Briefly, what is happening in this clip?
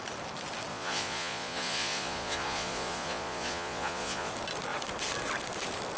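Campfire crackling, a steady hiss with a dense run of small pops and snaps.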